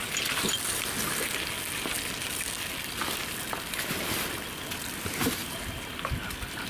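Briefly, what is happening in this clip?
Bean stew simmering with a soft, steady hiss in a cast-iron pot over campfire embers as a wooden spoon stirs it.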